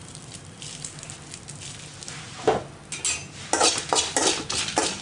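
A spatula stirs and scrapes dried red chillies around a metal kadai while they dry-roast, with a faint sizzle. From a little under three seconds in come a series of sharp metal scrapes.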